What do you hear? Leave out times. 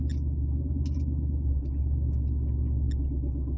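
V8 engines of a Ford F-150 SVT Lightning and a Nissan Titan pickup at a drag strip.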